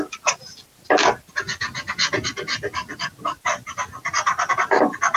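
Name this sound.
pencil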